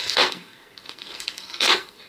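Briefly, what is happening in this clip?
Parcel packaging being handled, with a few short, sharp crinkling rustles.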